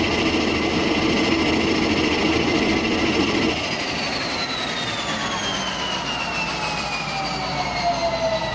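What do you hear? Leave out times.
Cessna Caravan's PT6A turboprop engine running at ground idle with a steady high turbine whine.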